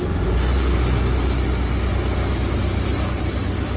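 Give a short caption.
Engine of a tandem double-drum asphalt roller running steadily as it rolls over a fresh asphalt patch.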